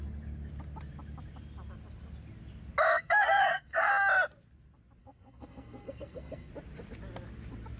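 A rooster crows once, loud, in three parts about three seconds in. Chickens cluck faintly before and after.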